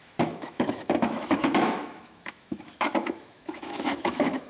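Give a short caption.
Rummaging in a wooden drawer of old machine parts: an irregular string of knocks, clatters and short scrapes as metal pieces and small cardboard boxes are moved about against the wood.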